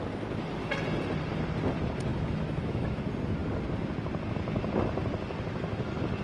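Steady engine rumble and outdoor din from vehicles working at a fire scene, with one short vehicle horn toot about half a second in.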